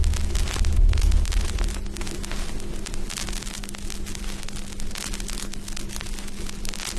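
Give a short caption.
Vinyl record surface noise under the stylus in a silent stretch of groove between tracks: dense crackle and clicks over a steady low hum.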